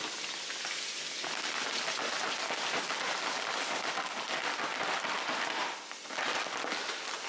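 Raw chicken pieces being shaken in a plastic zip-top bag of flour: a dense rustling rattle of crinkling plastic and tumbling chicken that breaks off briefly about five and a half seconds in, then starts again.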